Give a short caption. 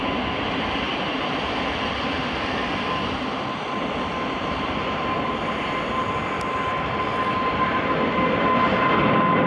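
Twin-engine widebody jet airliner climbing out after take-off.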